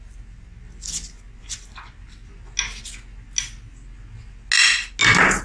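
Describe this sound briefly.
Steel rifle parts and tools clinking, tapping and scraping against each other and the vise during hand disassembly.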